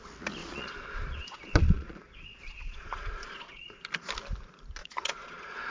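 Knocks and clicks of fishing gear and a paddle moving against a plastic kayak hull, with one louder thump about one and a half seconds in.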